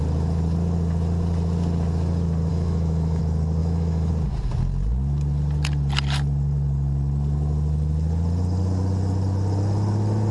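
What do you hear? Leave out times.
Engine of a 4x4 truck running under load as it crawls slowly off-road, its pitch rising and falling with the throttle.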